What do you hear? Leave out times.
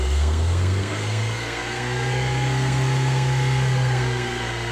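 A 2-liter Volvo four-cylinder marine engine, already a little warmed up, catches at once from the key and idles steadily.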